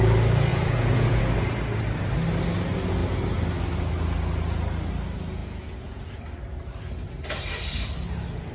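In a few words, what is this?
car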